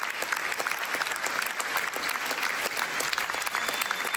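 Theatre audience applauding steadily, a dense mass of clapping hands.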